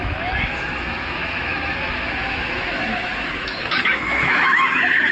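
People's high-pitched shrieks and laughter break out about three and a half seconds in and stay loud to the end, over a steady background hiss.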